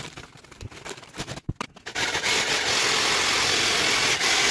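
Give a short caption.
Corded electric drill with a paddle mixer stirring hardwall plaster in a plastic bucket, running in three bursts.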